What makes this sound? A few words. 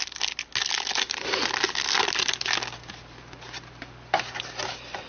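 foil wrapper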